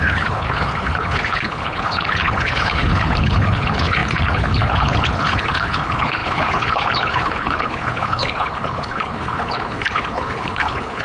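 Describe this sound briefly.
Small wind-driven waves lapping and splashing at the water's edge in a steady patter of little ticks.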